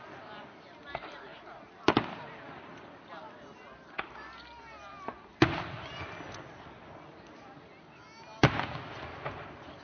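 Aerial firework shells bursting overhead: three loud booms about three seconds apart, roughly two, five and a half and eight and a half seconds in, each trailing off, with smaller pops between them.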